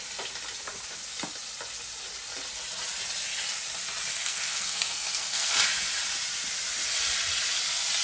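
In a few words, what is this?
frying pan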